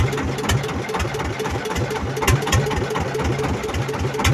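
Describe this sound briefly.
Small fishing boat's engine running at low speed with a steady, even putter that stays unchanged throughout.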